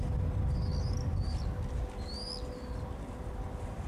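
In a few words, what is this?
bird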